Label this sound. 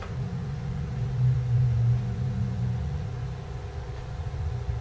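gimbal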